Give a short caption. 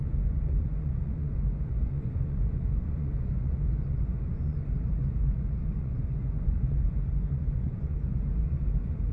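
A container ship's engine and deck machinery running steadily under way, a constant low rumble with a steady hum in it.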